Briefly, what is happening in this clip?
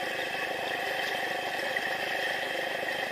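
River rapids rushing over rocks close by: a steady, unbroken roar of whitewater.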